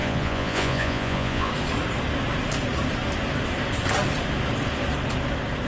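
A few faint, short scratches of a dull hobby-knife blade drawn through vinyl on a license plate blank, the clearest about four seconds in, over steady room hiss.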